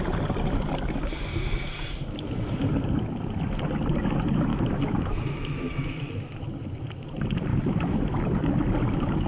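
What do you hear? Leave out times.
Scuba diver breathing through a regulator underwater.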